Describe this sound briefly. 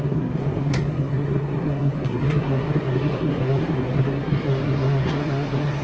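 A steady low mechanical hum, fan-like, fills the kitchen. Over it come a few faint scrapes and taps of a spatula in a nonstick wok as oil is spread over the heating pan.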